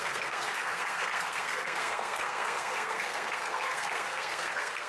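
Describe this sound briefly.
A large crowd applauding: dense, steady clapping.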